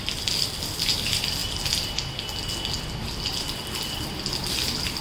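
Water poured slowly from a plastic mug onto a dog's back and running off its coat.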